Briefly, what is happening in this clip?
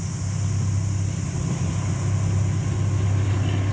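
Container freight train wagons rolling past close by, with a rushing noise and the clatter of wheels over the rails.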